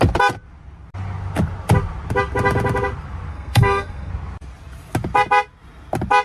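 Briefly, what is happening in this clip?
Ram pickup truck horns honked from behind the wheel, several trucks in turn, in many short toots and a few longer blasts, over a low steady hum.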